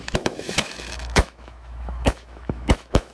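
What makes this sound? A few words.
firework cake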